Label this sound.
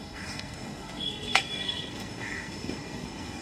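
crow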